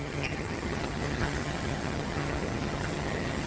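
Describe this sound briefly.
Wind blowing across the microphone over the rush of sea water streaming past a moving cruise ship's hull.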